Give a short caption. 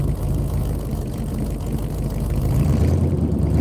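1986 Chevrolet C-10 pickup's engine, heard from behind at the exhaust, running after a cold start.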